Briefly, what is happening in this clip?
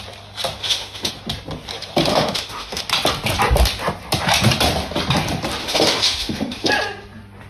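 A golden retriever and a German shepherd puppy playing on a laminate floor.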